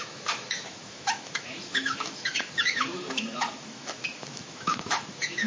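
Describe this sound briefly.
Budgerigar chatter: a quiet, busy run of short chirps, squeaks and clicks.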